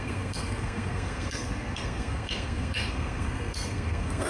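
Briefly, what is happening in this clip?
Chopsticks tapping and scraping against a small ceramic bowl while eating, in about nine irregular clicks.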